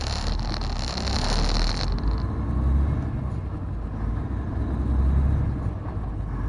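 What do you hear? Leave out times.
Truck's diesel engine and road noise heard from inside the cab while driving: a low rumble that swells and eases several times.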